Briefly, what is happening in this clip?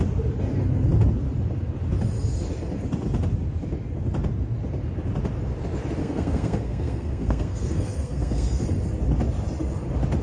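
Loaded BNSF intermodal freight train passing close by at speed: a steady low rumble of steel wheels on rail, with several short high-pitched wheel squeals along the way.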